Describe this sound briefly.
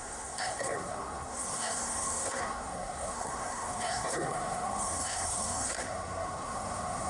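Acer AGS-1020AHD automatic surface grinder running.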